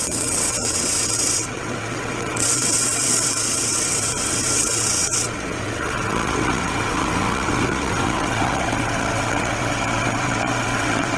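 Bench disc sander running with a steady motor hum while a wooden dowel rod is held against the abrasive disc to sand it down to diameter: a hissing rasp of wood on sandpaper, with a short break about one and a half seconds in. The sanding stops about five and a half seconds in and the sander keeps running.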